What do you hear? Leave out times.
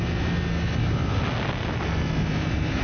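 Suzuki GSX-8R's 776 cc parallel-twin engine running steadily at a cruise of about 100 km/h. Heavy wind noise on the onboard microphone lies over it.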